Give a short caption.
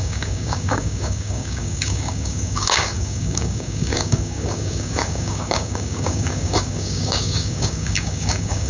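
A person chewing a mouthful of fried eel in chili sauce (belut balado) with rice, close to the microphone: small crunches and wet mouth clicks over a low steady hum.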